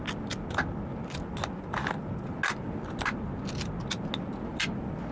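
Butter knife scraping cream filling out of Oreo biscuit halves, with irregular short clicks and scrapes of knife and biscuits against the plate. The sharpest clicks come about two seconds in and again near the end.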